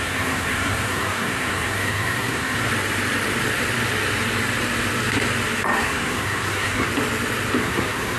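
Mushrooms sizzling as they go into a pan of hot oil and fried masala on a gas stove, a steady hiss. About five and a half seconds in comes a sharp ringing clink against the pan, then a few light taps of a spatula as the mushrooms are stirred.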